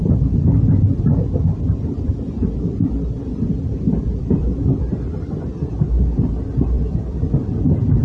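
Train running along the track, heard from inside the coach: a steady low rumble with irregular knocks and thuds from the wheels and carriage.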